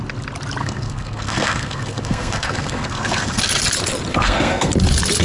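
Water splashing and sloshing beside a kayak as a hooked bass is brought alongside, with a few heavy bumps near the end.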